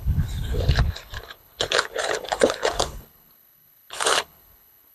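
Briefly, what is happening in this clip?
Cardboard shipping box being opened and white packing paper pulled out and crumpled, in irregular bursts of rustling and crinkling with short pauses.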